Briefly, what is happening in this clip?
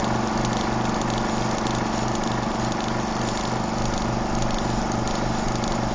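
Super 8 cine projector running.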